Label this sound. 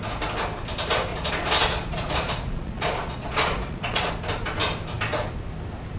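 metal hardware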